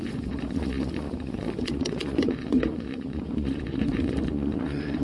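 Mountain bike rolling over a loose gravel track: a steady rumble of tyres on stones and wind on the microphone, with a few sharp clicks and rattles about two seconds in.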